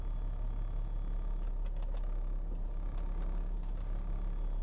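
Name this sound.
truck engine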